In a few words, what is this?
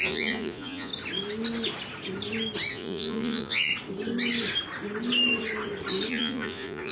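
doves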